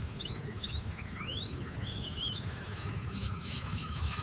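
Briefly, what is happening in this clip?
A steady, high-pitched insect chorus, with short bird chirps scattered through it and occasional rustles and knocks.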